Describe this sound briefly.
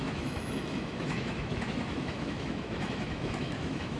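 A train running on jointed track, its wheels clacking over the rail joints with a steady rumble.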